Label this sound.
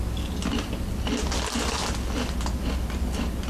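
potato chip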